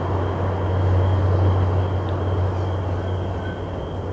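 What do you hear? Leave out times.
Red Funnel car ferry Red Eagle's engines giving a low, steady drone over the rush of its wash, with a thin steady high whine above.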